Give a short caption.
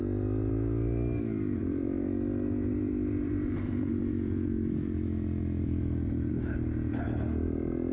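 Yamaha TW200's air-cooled single-cylinder four-stroke engine on the move, its pitch climbing through each gear and dropping back at the shifts.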